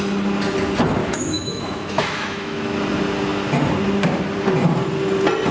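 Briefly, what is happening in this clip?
JSW 400-tonne hydraulic injection moulding machine running through its moulding cycle: a steady hum with scattered clanks, knocks and short bursts of hiss.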